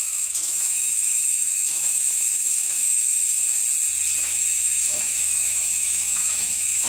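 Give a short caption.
A mountain bike's rear wheel and drivetrain spinning in a work stand, cranked by hand: a steady ratcheting buzz from the freehub and the running chain.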